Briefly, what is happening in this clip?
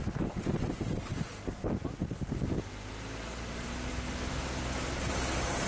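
Car driving slowly.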